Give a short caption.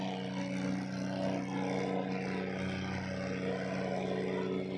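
Tractor diesel engines of a John Deere and an Eicher running hard at steady high revs, with crowd noise around them.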